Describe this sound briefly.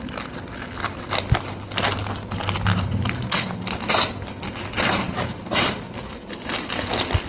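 A paper wrapper crinkling and tearing as it is peeled off a chicken shawarma roll by hand.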